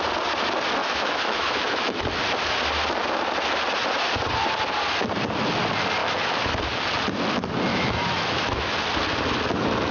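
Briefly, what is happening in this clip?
Fireworks display: a dense, unbroken stream of bangs and crackles from bursting aerial shells and ground fountains.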